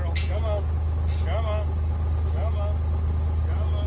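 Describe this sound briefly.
Pickup truck driving on a dirt ranch road, a loud steady low rumble throughout.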